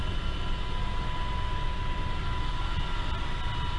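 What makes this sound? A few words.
machine gun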